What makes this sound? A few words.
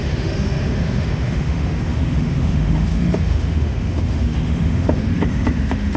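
cleaver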